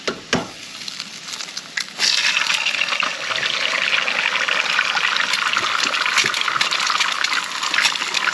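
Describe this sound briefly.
Egg and diced potatoes frying in a nonstick skillet on a propane camp stove.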